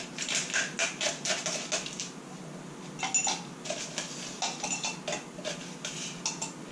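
Crushed ice being scooped with a long bar spoon in a stainless steel shaker tin and spooned into a glass: quick metallic clinks and scrapes, packed closely for the first two seconds, then scattered clinks after a short pause.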